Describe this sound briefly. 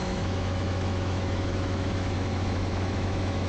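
Light helicopter's engine and rotor running steadily, heard from inside the cockpit, with a constant low hum.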